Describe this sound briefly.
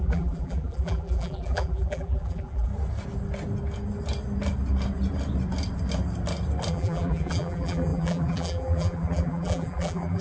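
Hands working at a small engine's oil filter mount, threading a new short oil filter on: soft rubbing and scraping with many small clicks, over a steady low hum.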